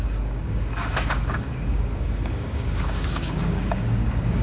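Laundry machines running with a steady low rumble and hum that grows a little louder near the end. There are a few light rustles and taps as a hardback book is opened and its pages handled.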